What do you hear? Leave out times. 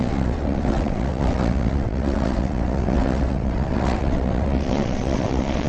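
Passenger train running over a steel girder bridge, heard from inside the coach: a loud, steady rumble with regular clicks of the wheels passing over rail joints.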